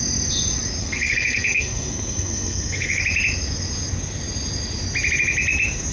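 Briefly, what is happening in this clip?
Forest insects calling.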